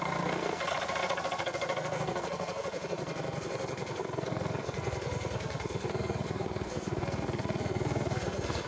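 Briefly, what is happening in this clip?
Motovox minibike's modified Predator 224cc single-cylinder engine running under throttle while riding, its revs rising and falling.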